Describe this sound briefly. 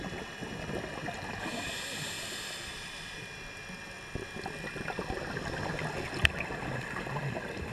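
Scuba regulator exhalations heard underwater.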